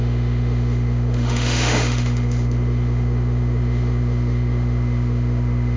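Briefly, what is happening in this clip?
Industrial sewing machine stitching elastic onto knit fabric, its motor humming steadily.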